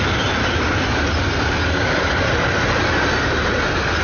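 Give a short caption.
A train passing close by.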